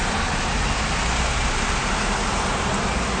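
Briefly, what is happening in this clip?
Steady low rumble of a car creeping through a traffic jam, heard from inside the cabin.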